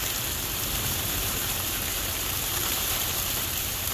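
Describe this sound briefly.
Heavy rain pouring steadily onto a wet street and pavement, an even hiss with a low rumble beneath it.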